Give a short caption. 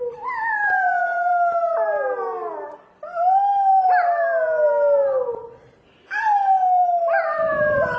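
Small puppy howling: three long howls, each sliding down in pitch.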